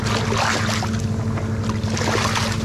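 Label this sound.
fish splashing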